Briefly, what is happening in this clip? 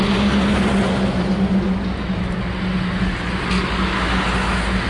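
Road traffic on a busy multi-lane city street: cars and buses passing close by, a continuous mix of engine and tyre noise that swells and eases as vehicles go past.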